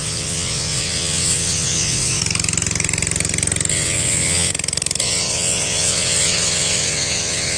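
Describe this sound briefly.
An engine running steadily at a low, even pitch.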